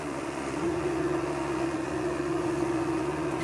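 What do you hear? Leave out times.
Caterpillar 420E backhoe loader's diesel engine running steadily while the backhoe arm digs.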